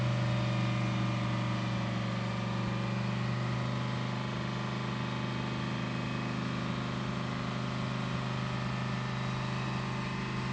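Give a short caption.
Audi R8 LMS GT4 race car's V10 engine running at a steady idle during warm-up, its note shifting slightly now and then.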